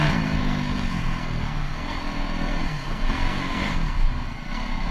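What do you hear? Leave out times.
Honda CRF250X's single-cylinder four-stroke engine pulling the dirt bike along a rough track, its revs rising and falling with the throttle.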